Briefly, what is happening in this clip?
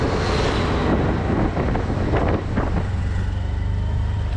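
Auto-rickshaw (tuk-tuk) engine running steadily while driving along.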